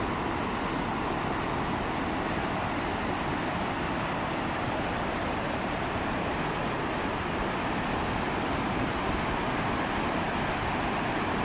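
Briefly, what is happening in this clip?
Waterfall on the Yellowstone River, heard from close by at its brink: a steady, loud rush of falling water.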